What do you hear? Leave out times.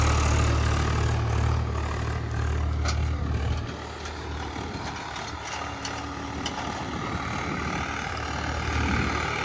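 Swaraj 744 FE tractor's three-cylinder diesel engine running steadily.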